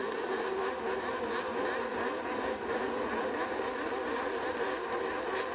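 Several junior autocross buggy engines running together on the start grid, revving, with their pitches rising and falling over one another.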